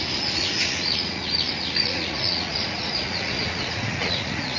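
Many small birds peeping continuously: short, high, falling peeps, several a second, over a low steady hum.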